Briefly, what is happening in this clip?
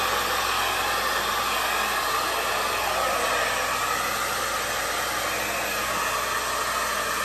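Handheld hair dryer running steadily, blowing air across a wet poured-acrylic canvas; its tone shifts slightly as it is moved over the paint.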